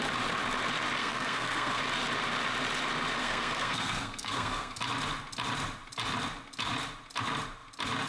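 Food processor motor and blade chopping medjool dates into ground almonds and pecans: it runs steadily for about four seconds, then is pulsed in a series of about seven short bursts, roughly two a second.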